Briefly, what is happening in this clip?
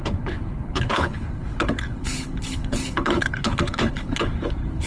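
Aerosol spray-paint can putting down a coat of white paint in several short hissing sprays, with scattered clicks between them as the can is handled.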